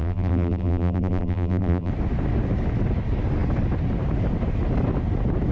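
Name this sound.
wind noise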